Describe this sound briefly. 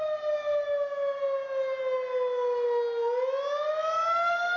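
Federal Signal 2001-130 rotating outdoor warning siren sounding the attack signal.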